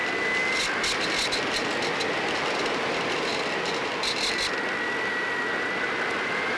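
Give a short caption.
Steady rushing of air and the electric motor of a Multiplex EasyStar RC plane as heard by its onboard camera's audio, with short bursts of crackle.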